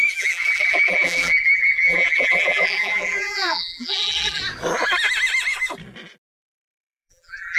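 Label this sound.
vulture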